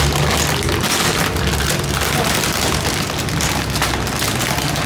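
Plastic packaging of a building block set crinkling as it is handled and opened, with a louder crackle about a second in.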